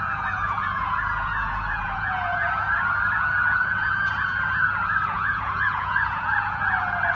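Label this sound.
siren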